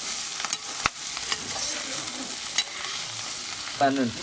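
Green beans and potatoes sizzling steadily in a black iron karahi while being stirred with a long metal spatula, which scrapes and clicks sharply against the pan a few times.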